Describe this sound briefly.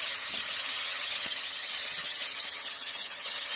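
Minced pork and garlic frying in hot oil in a steel wok, sizzling steadily.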